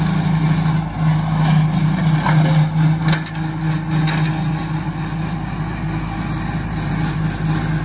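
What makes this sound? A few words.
tractor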